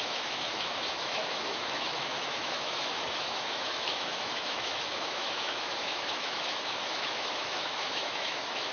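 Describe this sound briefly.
Steady heavy rain falling on a flooded yard and street, an even hiss of drops on standing water.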